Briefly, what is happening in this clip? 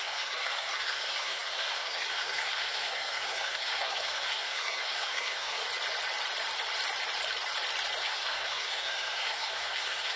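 Waterfall: a steady, unbroken rush of falling water, mostly hiss with little deep rumble.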